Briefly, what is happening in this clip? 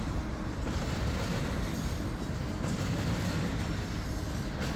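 Freight cars of a Union Pacific double-stack container train rolling past, a steady rumble of steel wheels on rail with short, high-pitched wheel squeals now and then.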